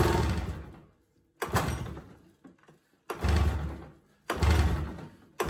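Polaris 770 big-bore two-stroke snowmobile engine being pull-started: about five hard pulls, roughly one every second and a half, each spinning the engine over briefly without it firing. One spark plug is only hand-tight and squirts fuel out, and the engine fails to start.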